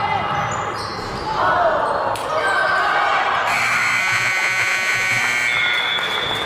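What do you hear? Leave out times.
Basketball game in a gym: voices shouting and a basketball bouncing on the hardwood court.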